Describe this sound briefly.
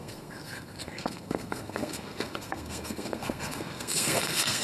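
Pencil scratching on paper as a small cross is sketched.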